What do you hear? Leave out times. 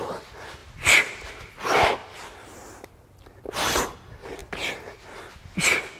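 A man's hard breathing under exertion.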